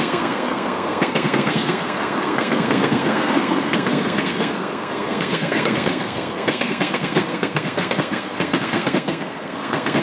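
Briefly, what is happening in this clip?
Freight cars of a long manifest train (tank cars, covered hoppers, gondolas, boxcars) rolling past.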